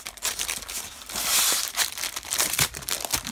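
A clear plastic packaging sleeve crinkling as sheets of glitter paper are handled and slid against it, in a run of crackling rustles with a louder stretch about halfway through.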